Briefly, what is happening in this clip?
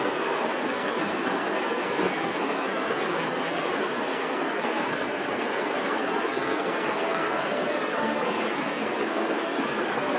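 Rushing river water and waterfalls: a steady, even rush of white water that holds at one level throughout.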